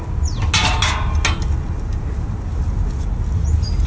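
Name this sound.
muffler clamp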